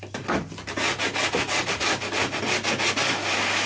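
Hand sanding block rubbed quickly back and forth over balsa wood, about six strokes a second, shaping a wing repair. One sharp knock about half a second in.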